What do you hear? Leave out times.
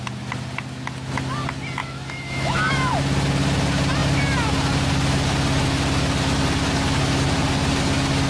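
Towboat engine running under way.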